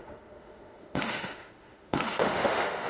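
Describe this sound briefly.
Consumer aerial fireworks going off close by.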